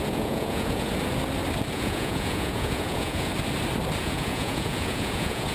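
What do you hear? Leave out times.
Heavy wind rush buffeting the microphone of a camera on a car at track speed, over the road and tyre noise of an all-electric 1995 BMW M3 race car.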